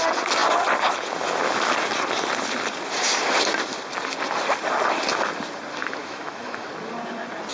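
Footsteps on a gravel path, irregular crunching steps that stop about five and a half seconds in.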